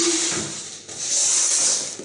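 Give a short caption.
Packaging rustling as a box of gifts is rummaged through: a long stretch of rustling.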